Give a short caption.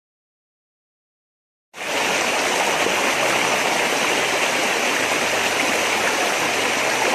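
Shallow stream running steadily over rocks, a constant rush of water.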